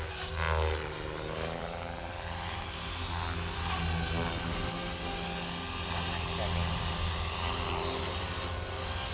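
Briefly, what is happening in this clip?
Blade Fusion 360 Smart electric RC helicopter flying at high head speed: a steady motor and rotor whine over a low blade beat. The pitch sweeps down and back up several times as it swoops past and manoeuvres.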